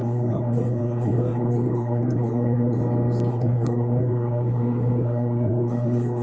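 Steady, unbroken low drone of several held tones, without any beat.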